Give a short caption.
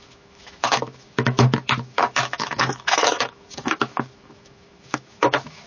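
Steel parts and hand tools clinking, knocking and scraping as a cast-iron geared-head drill press is taken apart.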